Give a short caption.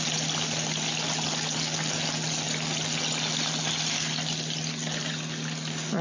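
Floured chicken pieces frying in a pot of hot oil: a steady sizzle, with a low steady hum underneath.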